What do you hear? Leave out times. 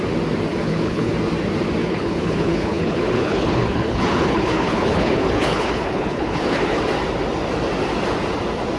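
New York City subway train running through an underground station.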